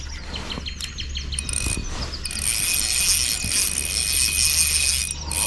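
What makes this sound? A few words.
fishing reel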